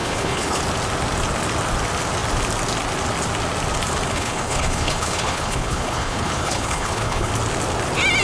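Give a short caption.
Steady heavy rain falling on foliage and the ground.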